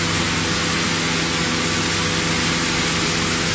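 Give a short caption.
PET bottle washing and recycling line running: a steady machinery hum with several droning tones under a broad, even hiss.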